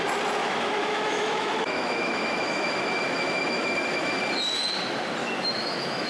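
Moscow Metro electric trains at the platform: first a train running past with a dense rumble and a slightly falling motor whine, then, after an abrupt change about one and a half seconds in, a train coming into the station with a steady high whine and brief high squeals near the end as it slows to a stop.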